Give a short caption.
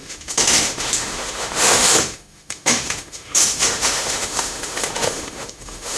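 Plastic bag and cardboard mailing box rustling and crinkling as they are handled and unpacked, in several irregular spells with short pauses between.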